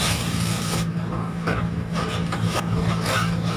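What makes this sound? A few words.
plastic packaging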